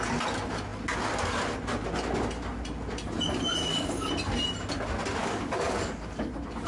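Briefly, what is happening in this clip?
A scrapyard excavator's engine runs steadily under a hydraulic scrap-grapple claw. Over it come repeated crunches, bangs and brief screeches of car-body metal being gripped and torn.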